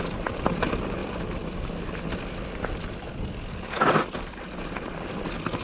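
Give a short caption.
Mountain bike rolling over a rough dirt trail: steady tyre rumble with constant clicking and rattling from the bike.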